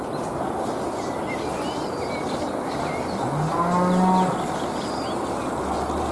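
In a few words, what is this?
cow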